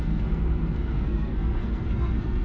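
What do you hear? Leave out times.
Boeing 737-800 jet engines and airflow heard from inside the cabin.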